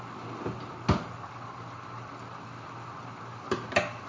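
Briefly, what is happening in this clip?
A few sharp clicks and knocks of kitchen handling off to the side.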